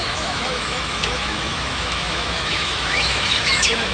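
Steady outdoor background noise: a low rumble under a hiss, with faint voices and a few faint bird chirps.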